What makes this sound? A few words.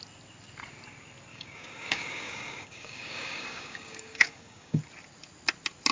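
water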